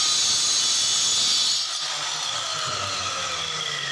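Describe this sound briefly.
Handheld electric marble cutter with a cutting disc slicing thin marble strips.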